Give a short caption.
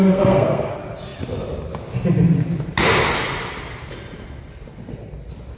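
Badminton play in a sports hall: several sharp racket hits on the shuttlecock.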